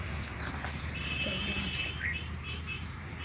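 A small bird calling: a quick run of about five short, high chirps about two and a half seconds in, with a thin, steady, higher note a second earlier.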